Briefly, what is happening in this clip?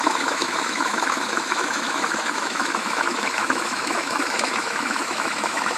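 Small creek trickling and splashing over rocks, a steady rush of water.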